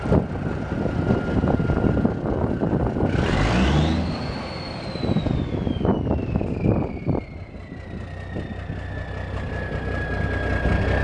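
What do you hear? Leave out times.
1986 Freightliner's Cummins diesel engine idling with a steady clatter.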